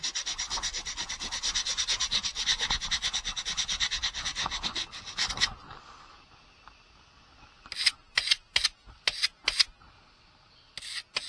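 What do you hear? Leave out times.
Soldering iron tip being rubbed back and forth on sandpaper, a scratchy scraping in long runs with short pauses, to clean the tip so it will heat and take solder.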